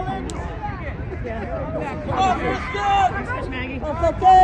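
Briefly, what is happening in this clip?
Several people on a sports sideline talking and calling out at once, indistinct chatter with no single clear voice and a few louder shouts.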